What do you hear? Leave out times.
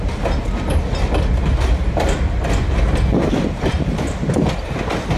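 Rolling train heard from aboard a car: a steady low rumble of wheels on track, with irregular clicks and knocks as the wheels pass over rail joints.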